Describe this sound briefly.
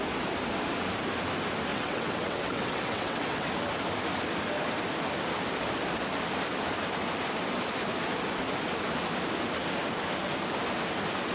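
Steady rushing, water-like noise of an indoor competition swimming pool hall, with no distinct splashes or events standing out.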